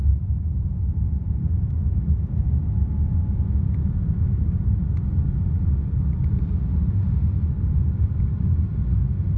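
Steady low rumble inside the cabin of a Boeing 787-9 airliner rolling along the ground.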